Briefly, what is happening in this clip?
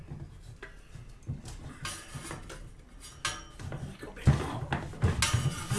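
Electrical cable being pulled and fed along a metal garage-door rail: a run of metallic clinks and knocks with scraping rustles in between.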